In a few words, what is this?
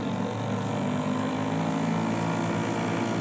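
outboard motor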